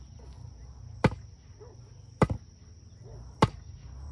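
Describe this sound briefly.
A tall wooden stake being pounded into the ground with a heavy object struck on its top.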